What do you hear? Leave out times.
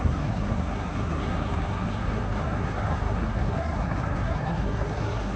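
A small engine running steadily with a low hum, with faint indistinct voices behind it.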